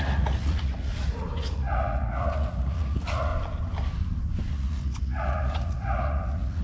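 Footsteps of a handler and a Doberman walking side by side across the floor, heard as repeated short scuffs and a few light ticks. A steady low hum runs underneath.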